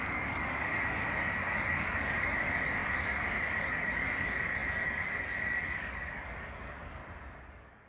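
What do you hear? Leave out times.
Tokaido Shinkansen high-speed train passing at speed on the line's viaduct: a loud rushing roar that swells and fades.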